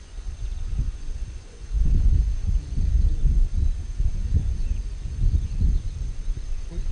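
Wind buffeting the camera microphone: a gusty low rumble that grows stronger about one and a half seconds in.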